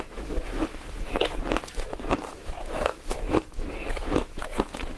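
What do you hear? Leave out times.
Shaved ice being bitten and chewed close to the microphone.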